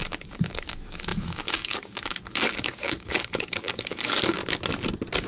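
Wrapper of a 2020 Allen & Ginter trading-card pack being torn open and crinkled by hand: a run of crackling that is busiest and loudest between about two and a half and four and a half seconds in.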